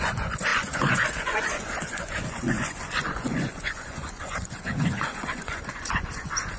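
Several dogs play-fighting, giving a few short low growls amid panting and scuffling.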